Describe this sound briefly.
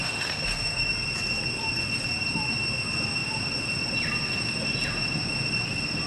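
Steady, high-pitched insect drone that holds one pitch throughout, with a few faint short chirps and a low rumble beneath.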